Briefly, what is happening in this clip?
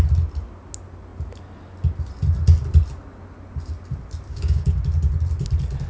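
Typing on a computer keyboard in uneven bursts with short pauses between them, each keystroke a click carrying a dull low thud.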